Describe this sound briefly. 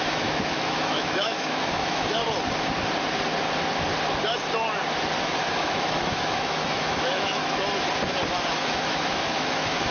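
Honda Gold Wing motorcycle at highway speed: steady wind rush on the microphone and road noise over the even drone of its engine.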